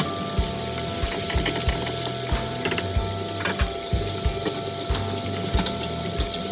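Chicken deep-frying in a stainless pot of hot oil: steady bubbling with many irregular crackles and pops.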